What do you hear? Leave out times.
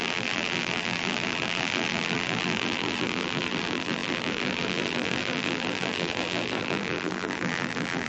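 Two Nandhi jaw crushers running and crushing rock fed down a chute, a loud, steady, dense rattle and clatter of stone and machinery.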